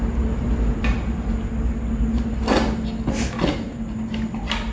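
German Shepherd eating curd and roti from a stainless steel bowl: wet lapping and licking with a few short knocks and clinks of the bowl on the concrete floor, over a steady low hum.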